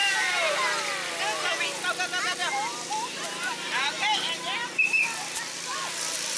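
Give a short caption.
A group of young children chattering and squealing with excitement, with adult voices among them, over a steady motor hum.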